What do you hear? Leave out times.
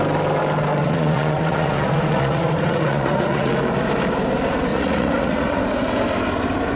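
Boeing AH-64 Apache attack helicopter passing overhead, its main rotor and twin turboshaft engines running loud and steady.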